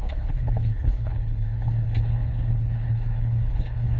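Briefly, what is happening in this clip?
Four-wheel-drive vehicle's engine running steadily in a low gear as it drives slowly over a rough, dry gravel track, with frequent light clicks and rattles throughout.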